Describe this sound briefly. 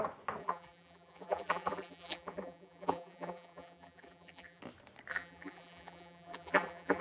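Wooden pegs and sliding blocks of a dog puzzle toy knocking and clacking in irregular bursts as a puppy pushes them with its nose and paws.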